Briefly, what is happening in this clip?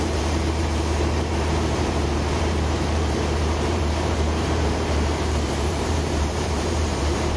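Band sawmill machinery running with a loud, steady low hum.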